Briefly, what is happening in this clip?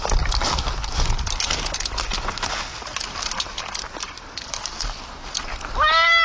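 Scattered clicks and scrapes of climbing rope, gear and bark as the climber moves up the oak trunk.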